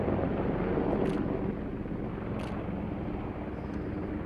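AH-64 Apache attack helicopter flying, its rotor and engines making a steady, even sound that slowly fades.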